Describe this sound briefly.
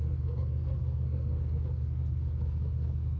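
Steady low engine and road rumble heard inside the cabin of an off-road 4x4 driving on a snow-covered road.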